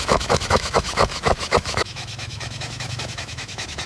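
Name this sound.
scraping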